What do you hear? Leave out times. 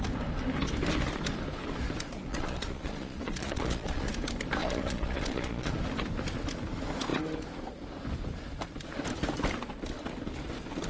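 Mountain bike descending a rough, rocky trail as heard on a GoPro: a steady low rumble of wind buffeting the microphone and tyres rolling over dirt, with frequent short knocks and rattles from the bike over rocks and roots.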